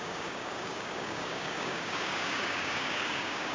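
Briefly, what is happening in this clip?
Muddy flood water rushing fast down a river that has burst its banks.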